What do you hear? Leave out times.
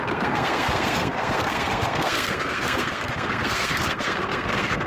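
Strong mountain wind buffeting the camera's microphone: a loud, steady rumble and hiss of wind noise that swells and eases in gusts.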